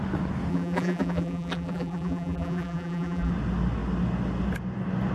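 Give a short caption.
Car idling, heard from inside the cabin as a steady low hum, with a few light clicks.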